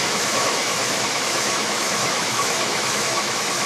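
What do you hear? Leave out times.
Stationary edge belt sander running with the edge of a plywood template pressed against the belt, a steady sanding noise as the template's rough edges are trued smooth.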